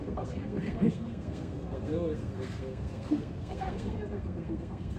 Soundscapes > Indoors
iPhone 6 stereo recording of Dutch walla in a busy bookshop. Cash register can be heard.